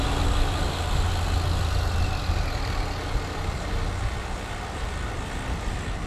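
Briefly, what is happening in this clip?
Wind buffeting the microphone of an action camera on a moving road bike, with tyre noise on the tarmac, as the rider rolls along in a group of cyclists.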